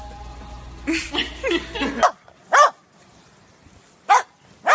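Dog barking: a quick run of short yips, then, after the background hum cuts off, three loud sharp barks, the last two close together.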